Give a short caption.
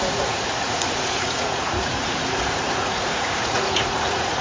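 Hot oil sizzling and crackling around a thin buñuelo dough round deep-frying in a skillet.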